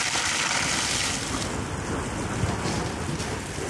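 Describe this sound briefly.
Jet of water from a garden hose spraying onto grass and a puddle: a steady hiss that swells and drops several times as the stream moves.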